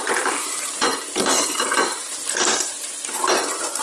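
Wooden spoon stirring a thick goat-meat stew in a stainless steel pot, scraping against the pot in a run of irregular strokes, the sharpest near the middle, while the stew sizzles underneath.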